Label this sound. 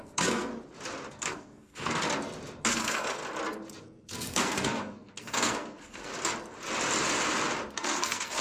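chain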